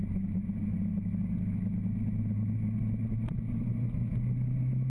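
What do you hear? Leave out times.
Motorcycle engine running under way as it is ridden, heard from the rider's position.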